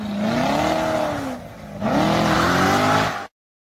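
C7 Corvette's V8 revving up and down in a burnout, the pitch rising and falling, with the rear tyres spinning on the road. It cuts off abruptly about three seconds in.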